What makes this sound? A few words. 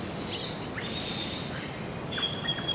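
insects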